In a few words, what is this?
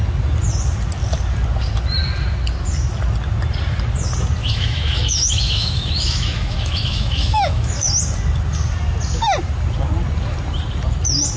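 bird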